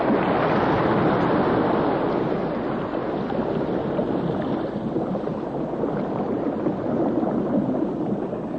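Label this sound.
water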